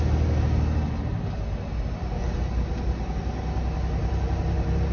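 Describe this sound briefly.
Semi-truck's diesel engine running under way, heard from inside the cab as a steady low drone.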